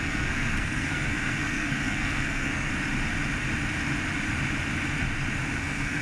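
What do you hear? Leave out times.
Car driving along an asphalt road at a steady speed: a constant low engine and road rumble with a hiss of tyre and wind noise over it.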